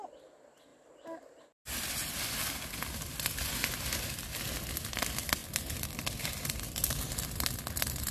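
Dense crackling and rustling full of small clicks, starting abruptly about one and a half seconds in; before it, a faint bird chirp in near quiet.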